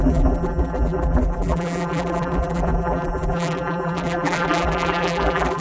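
Wind buffeting the microphone aboard a moving motorboat, over the steady noise of the engine and water rushing past the hull.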